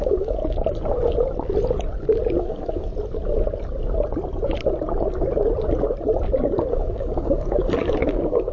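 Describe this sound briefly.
Muffled underwater rush of water stirred by a swimmer's arm strokes and kicks, heard from below the surface.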